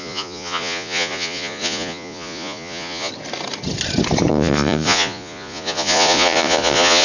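Dry leaf shingles crackling and rustling against a bamboo wall as they are handled and fixed in place. About five and a half seconds in comes a fast, loud clatter of tapping and crackling, the loudest part.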